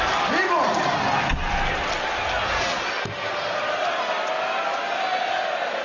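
A steel-tipped dart thudding into a Unicorn bristle dartboard, one sharp single hit about three seconds in, over the steady murmur of a large arena crowd. A similar sharp knock comes about a second and three-quarters in.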